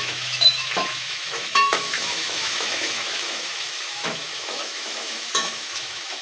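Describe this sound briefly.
Metal utensils clink and knock against a pot.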